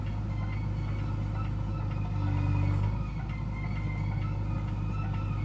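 JCB 3DX backhoe loader's diesel engine running steadily under hydraulic load as the digging arm lifts a bucket of mud. About halfway through, the engine briefly grows louder, with a higher tone added.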